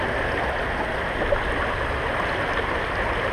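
Shallow stream running over a rocky bed: a steady rush of rippling water.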